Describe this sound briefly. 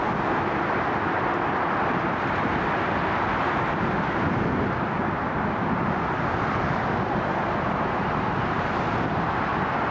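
Steady distant road-traffic noise, an even rush with no swell or single passing event standing out.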